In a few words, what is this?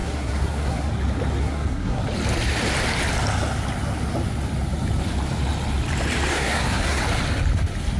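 waves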